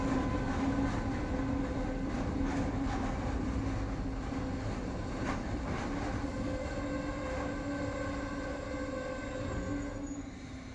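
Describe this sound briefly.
EF65 electric locomotive hauling two Chiki 5200 flat wagons past at low speed.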